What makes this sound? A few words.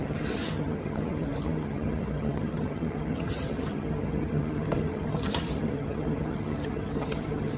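paper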